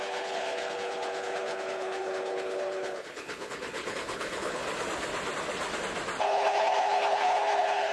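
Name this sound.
steam whistle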